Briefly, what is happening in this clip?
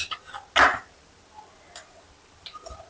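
Wooden rolling pin rolling out stiff bhakhari dough on a plastic rolling board, with sharp clacks as the pin knocks against the board.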